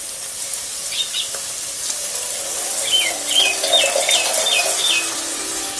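Water poured from a small mug into a steel karahi of frying shrimp masala, with a faint sizzle that swells midway. A quick run of faint, high, falling chirps sounds in the middle.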